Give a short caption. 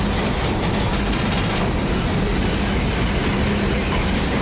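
Norfolk Southern freight train's hopper cars rolling past close by.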